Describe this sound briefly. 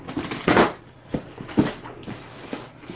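Cardboard shipping box being opened by hand: scissors slitting the packing tape and the cardboard flaps being pulled apart, with rustling and scraping broken by several sharp tearing or knocking sounds.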